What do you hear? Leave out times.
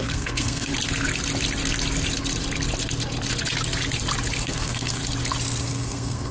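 Water from a kitchen faucet running into a mug, splashing and trickling with many small drips.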